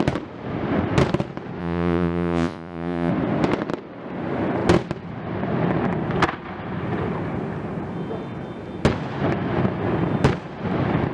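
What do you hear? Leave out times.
Aerial firework shells bursting in quick succession.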